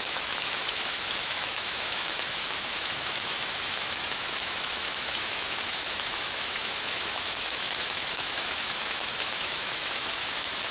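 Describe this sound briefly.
Steady rain falling on forest leaves: an even hiss scattered with the small taps of single drops.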